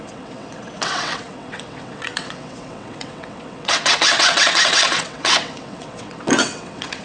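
Cordless drill-driver driving screws into a plastic mounting plate in short bursts, with a dense run of rapid clicks lasting about a second and a half midway through.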